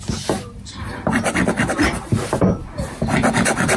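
Pointed plastic tool rubbing along a cotton fabric seam against a wooden tabletop: runs of quick, scratchy strokes as the turned neckline seam is worked flat.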